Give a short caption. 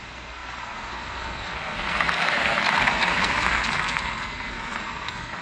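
A vehicle passing by.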